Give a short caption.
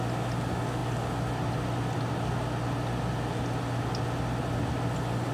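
Aquarium filter running: a steady low hum with an even hiss of moving water.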